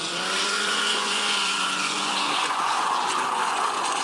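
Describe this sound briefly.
Race car engines revving hard on a dirt track, the pitch rising and falling over and over as the cars accelerate, lift and shift gears.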